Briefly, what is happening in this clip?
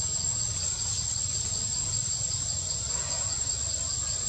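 Insects calling steadily: an unbroken high whine with a pulsing trill just below it, over a low rumble.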